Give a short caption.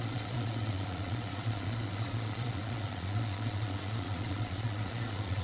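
Steady low hum with an even rushing noise over it, from the gas stove and kitchen while oil heats in a wok, with no sizzling from the oil yet.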